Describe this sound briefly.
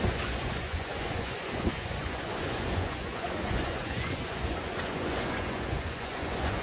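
Small surf breaking and washing up over a sandy beach as a steady rush of noise, with wind rumbling on the microphone.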